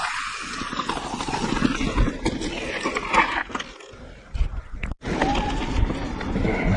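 Electric mountain bike riding down a rough enduro trail: tyres running over dirt and rocks with an uneven clatter of knocks and rattles from the bike, briefly quieter about three and a half seconds in.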